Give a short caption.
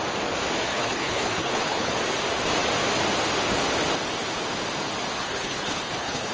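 Steady rush of a waterfall's falling water, stepping abruptly louder or quieter a few times.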